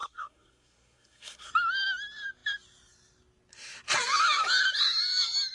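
A man's high, wavering, wheezy whine, heard in three stretches. The last and loudest starts about three and a half seconds in with a quick rise in pitch.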